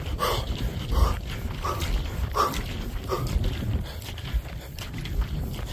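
A man panting hard while running up a steep mountain slope, a breath about every half second to second, over a constant low rumble on the phone microphone.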